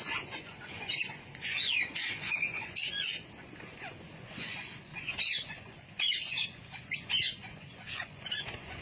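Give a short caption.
A flock of sun conures and other small parrots screeching in many short, shrill calls that overlap at times.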